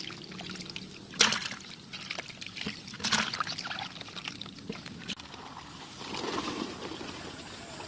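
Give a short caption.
Water splashing in a plastic basin of live tilapia fingerlings as hands move among the fish.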